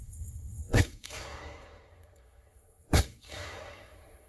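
Two gunshots about two seconds apart, each followed by a short fading echo.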